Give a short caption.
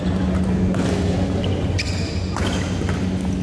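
Badminton rackets striking a shuttlecock in a rally.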